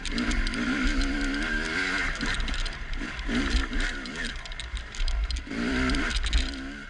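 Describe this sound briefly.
Dirt bike engine revving up and down again and again as the rider works the throttle through a twisty woods trail. It is heard through a mud-covered onboard camera with a heavy low rumble.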